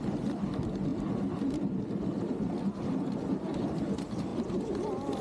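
Dog sled gliding along a packed snow trail: a steady rumbling scrape of the runners over the snow.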